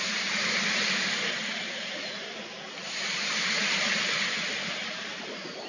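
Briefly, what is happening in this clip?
Outdoor background noise.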